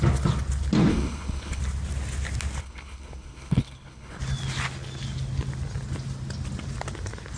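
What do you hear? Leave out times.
Six-week-old Labrador puppies playing and tussling on grass, mostly faint rustling and scuffling.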